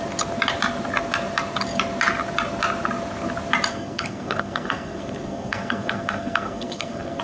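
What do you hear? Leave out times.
A spoon clicking and scraping against a ceramic bowl while mixing coleslaw.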